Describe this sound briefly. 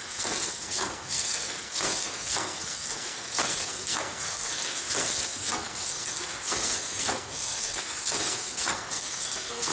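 Wire mesh welding machine running.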